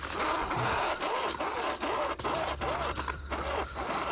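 Rummaging through a pile of discarded household items: a busy run of scraping, rattling and clicking as things are moved and handled, over a steady low hum.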